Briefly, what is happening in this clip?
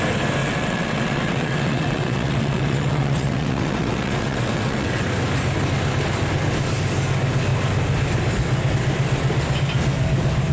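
GE CM20EMP (CC 206) diesel-electric locomotive hauling a container freight train past at speed, its engine a steady low drone that grows louder as it approaches.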